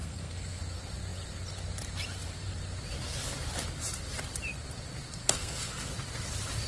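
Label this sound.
chicken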